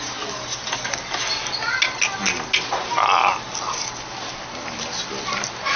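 Tableware clattering at a dining table: a quick run of about four sharp clicks, like chopsticks or dishes knocking, about two seconds in, over low murmur.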